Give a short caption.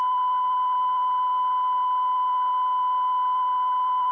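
Television close-down signal.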